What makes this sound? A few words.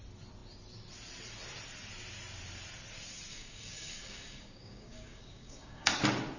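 chalkboard eraser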